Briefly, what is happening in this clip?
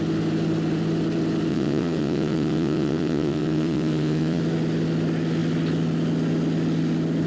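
Fire engine's motor running steadily, driving its pump to supply the hose lines, a constant hum with several held tones.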